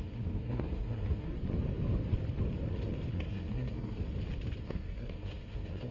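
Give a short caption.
Mountain bike rolling over a bumpy dirt trail: a steady rumble of wind on the microphone and tyres on dirt.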